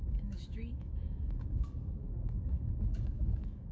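Low, steady rumble of a car in motion, heard from inside the cabin.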